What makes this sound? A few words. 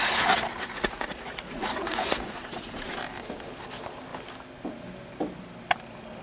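rustling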